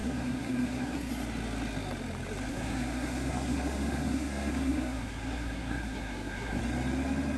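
Case backhoe loader's diesel engine running steadily, with a higher droning tone that swells and fades three times.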